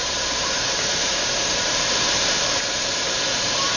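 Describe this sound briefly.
Steady blower hiss from a stopped electric train's fans and equipment, with a faint steady hum underneath.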